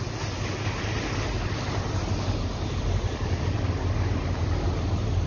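Wind buffeting a phone's microphone, a steady low rumble, over the rush of churning river water.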